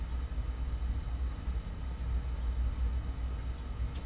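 A steady low rumble with a faint hiss over it and no distinct events: background noise in the room or from the recording.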